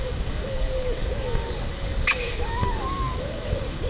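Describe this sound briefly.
A woodpecker calling close by.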